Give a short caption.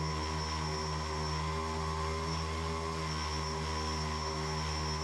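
Tricopter's electric motors and propellers running steadily in flight: a constant hum of several tones, with a faint steady high whine above it.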